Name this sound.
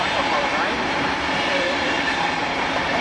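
train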